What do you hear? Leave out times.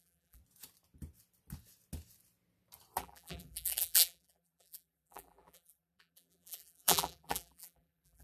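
Sticky tape being pulled off and torn in a series of short, sharp rips, with paper pattern rustling between them as the tape is pressed down.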